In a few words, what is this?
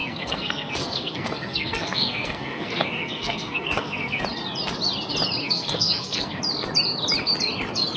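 birds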